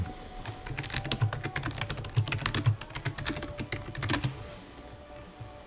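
Typing on a computer keyboard: a quick run of keystrokes for about four seconds that stops near the end.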